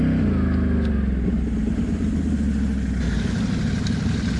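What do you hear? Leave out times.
ATV engine running on the trail, its pitch dropping and climbing back a few times as the throttle is eased off and reapplied.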